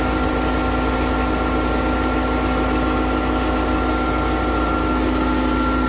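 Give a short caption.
Jet fuel truck's engine running at a steady speed with its fuel pump engaged, giving a constant hum and a steady high whine.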